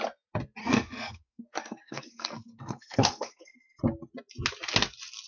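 Plastic shrink-wrap being cut and torn off a sealed trading-card box: a run of irregular crinkles and rips, with the box being handled.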